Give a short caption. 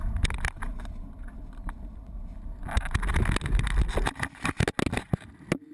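Wind buffeting a handlebar-mounted action camera as a bicycle rolls over rough pavement, with the bike rattling and knocking over bumps.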